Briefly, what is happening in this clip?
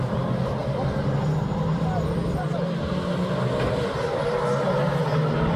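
2-litre National Saloon stock cars racing, several engines running at once, with the revs rising and falling as the cars lap.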